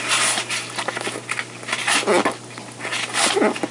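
Paperback book being handled close to the microphone, its pages and cover giving a few soft, irregular rustles.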